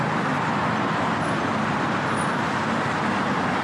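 Steady road traffic: a stream of cars running along a busy multi-lane city road, heard as a continuous, even rumble.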